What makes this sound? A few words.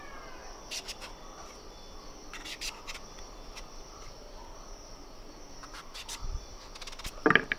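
knife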